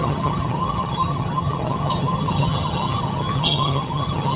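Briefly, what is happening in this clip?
Police vehicle siren in a rapid yelp.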